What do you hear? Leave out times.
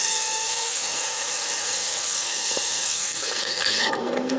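Angle grinder with a flap disc running with a steady whine while grinding a clamped metal block.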